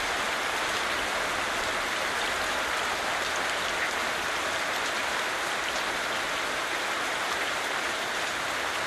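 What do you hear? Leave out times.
Heavy summer rain falling steadily, an even hiss of drops splashing on the ground.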